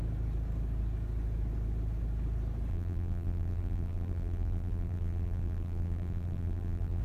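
Steady low rumble of a vehicle travelling along a street: engine and road noise, unchanging throughout.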